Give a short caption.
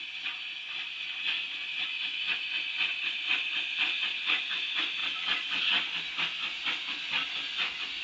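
Narrow-gauge steam locomotive No. 315 rolling slowly past with a string of gondolas: a steady hiss of steam over a run of clicks and knocks from the wheels and cars, growing louder as the train comes closer.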